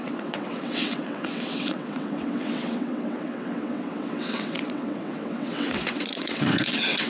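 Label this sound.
card pack wrapper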